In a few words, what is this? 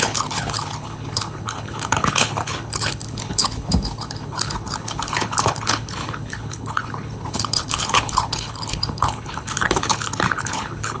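dog eating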